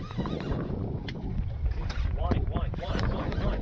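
Wind buffeting an open microphone in a steady low rumble, with faint voices in the background.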